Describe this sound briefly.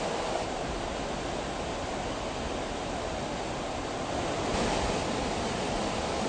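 Fast river water rushing over boulders and spilling from an intake gate, a steady rush.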